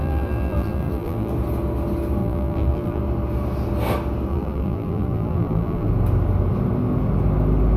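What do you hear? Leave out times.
Diesel railcar's engine idling at a standstill.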